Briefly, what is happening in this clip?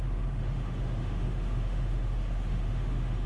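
Tractor engine running steadily, heard from inside the cab.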